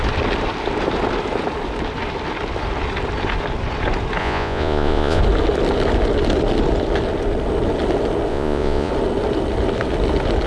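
Wind rumbling on the microphone over the steady rolling noise of gravel bike tyres on a loose gravel track, with scattered small ticks from the stones.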